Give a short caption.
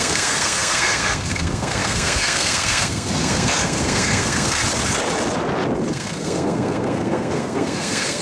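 Wind buffeting the microphone of a camera carried down a ski slope, with skis hissing and scraping over the snow in surges.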